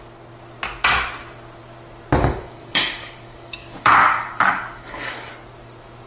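Handling knocks and clinks of a glass blender jar being lifted off its metal base and its lid taken off and set down on the counter. About half a dozen separate knocks, the loudest just after three and a half seconds in with a brief ring.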